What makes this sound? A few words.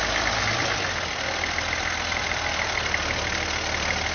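truck engine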